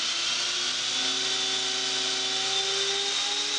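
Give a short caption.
CopterX 450 Pro electric RC helicopter's brushless motor and drive gears spooling up on the ground.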